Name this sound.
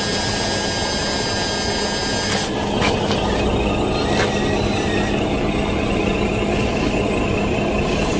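electric motor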